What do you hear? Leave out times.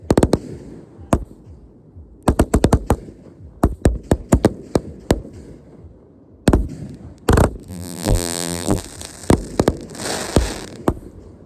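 Consumer fireworks going off in a show: a long run of sharp launch thumps and aerial bursts, often in quick succession.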